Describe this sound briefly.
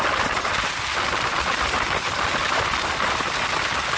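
Wind rushing and crackling over the microphone on a Bajaj Pulsar 220F motorcycle riding at speed, a steady noise with a low rumble of engine and road underneath.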